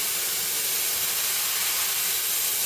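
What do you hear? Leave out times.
Airbrush spraying paint.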